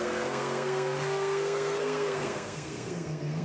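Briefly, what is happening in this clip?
Twin-turbocharged 472 cubic inch Chrysler Hemi V8 at full throttle on an engine dyno, revs climbing with a high whine.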